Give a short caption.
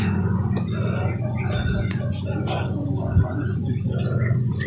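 Insects shrilling in a steady, high continuous buzz.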